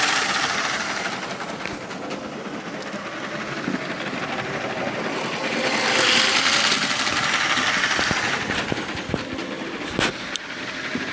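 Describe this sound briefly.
LEGO 9-volt train motor and wheels whirring on plastic track as the subway train circles its loop.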